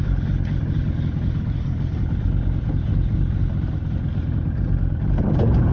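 Steady low rumble of wind on the microphone with small waves lapping at an open boat's hull, and a brief louder surge near the end.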